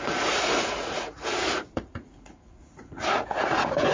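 Cardboard box lid rubbing and scraping as it is slid up off a watch presentation box. There is one long rasp, a shorter second one, then scratchy handling with light taps near the end.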